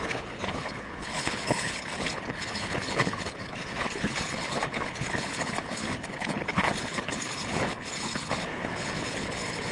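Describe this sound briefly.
Construction-site noise.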